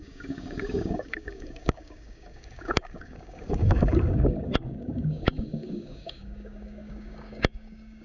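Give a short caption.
Surf washing and splashing around divers wading into the sea.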